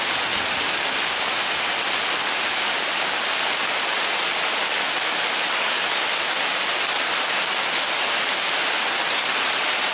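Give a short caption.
Heavy summer rain falling steadily, an even hiss with a few sharper drop ticks scattered through it.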